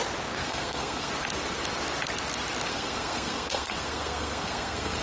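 A few faint, short clicks and taps over quiet room hiss.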